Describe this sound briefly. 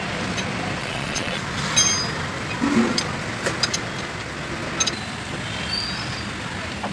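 Metal hand tools clinking and tapping against a van's front wheel hub and brake parts.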